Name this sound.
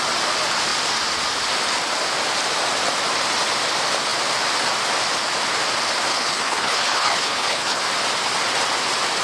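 rain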